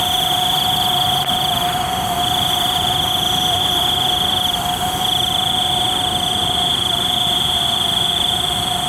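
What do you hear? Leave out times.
Small quadcopter drone's propellers whining steadily as it climbs away.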